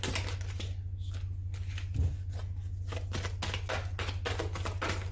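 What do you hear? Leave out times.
A deck of tarot/oracle cards being shuffled by hand over and over, the cards flicking and rustling against each other in an irregular patter with a few sharper knocks, until a card drops out of the deck. A steady low hum runs underneath.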